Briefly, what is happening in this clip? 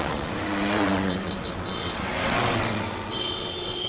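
A rushing noise with a few short high beeps.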